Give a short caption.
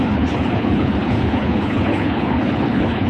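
Steady, loud din of a busy indoor shopping mall: a dense rumbling hum with crowd chatter mixed in.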